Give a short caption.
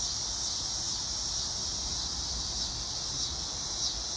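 Insect chorus.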